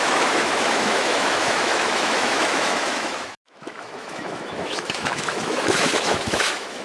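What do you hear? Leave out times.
Shallow stream water rushing steadily over riffles.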